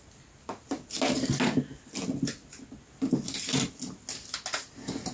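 Small cosmetic sachets and sample packets being handled, rustling and crinkling in short irregular bursts with a few light clicks.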